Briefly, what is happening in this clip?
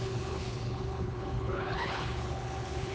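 CNC turn-mill lathe running a machining cycle.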